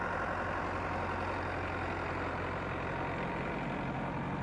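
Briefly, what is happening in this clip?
Belarus 510 tractor's four-cylinder diesel engine running steadily under load while driving a rotavator through the soil.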